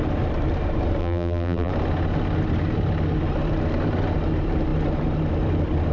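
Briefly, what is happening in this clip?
Off-road motorcycle engine running steadily while riding a dirt track, its pitch staying fairly even throughout.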